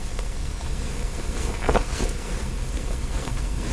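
A man sipping beer from a glass and swallowing: a few faint, soft mouth clicks and gulps over a low steady room hum.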